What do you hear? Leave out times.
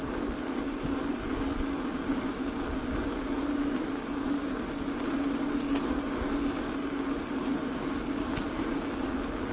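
Bicycle tyres humming on asphalt while riding, with low wind rumble on the handlebar-mounted microphone.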